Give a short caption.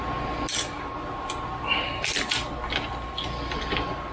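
Irregular metal clicks and clinks of locking pliers and hands working the U-joint of a double cardan driveshaft clamped in a steel bench vise, as a bearing cap is worked loose.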